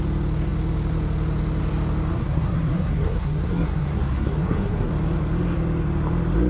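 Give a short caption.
Motorcycle engine under way.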